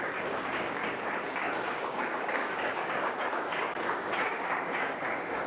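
An audience applauding: many people clapping steadily, dying away just after the end.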